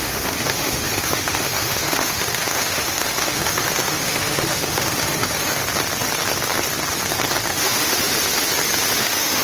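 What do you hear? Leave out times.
Heavy rain falling steadily on wet ground and standing water.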